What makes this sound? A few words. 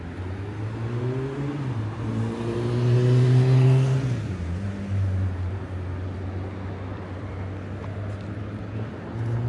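car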